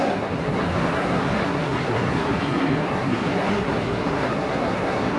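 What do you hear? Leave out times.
Freight train of gas tank wagons rolling past at a steady pace, its wheels running on the rails, loud and even throughout.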